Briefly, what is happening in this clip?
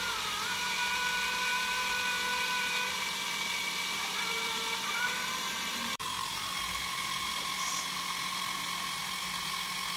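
Electric motor driving a potter's wheel, running with a steady hum and whine.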